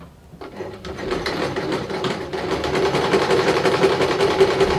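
Janome 1 Step 2319S domestic sewing machine stitching a seam: it starts about half a second in, speeds up over the next couple of seconds, then runs fast and steady before stopping abruptly at the end.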